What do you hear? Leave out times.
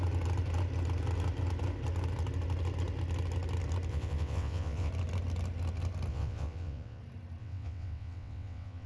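Modified pulling truck's open-stacked engine running at low speed off the track, a loud, steady, deep rumble.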